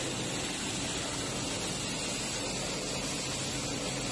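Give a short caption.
Steady, loud machinery noise of a running PET bottle recycling line, a constant low hum under a dense hiss.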